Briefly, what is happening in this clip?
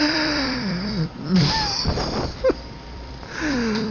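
A person laughing hard in four breathy bouts, each sliding down in pitch.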